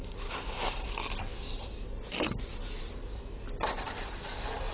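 Paper sheets being handled and swapped, a few short rustles and slides, the loudest about two and a half seconds in and another near four seconds.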